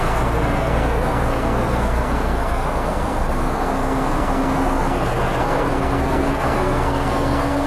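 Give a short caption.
Busy city street traffic.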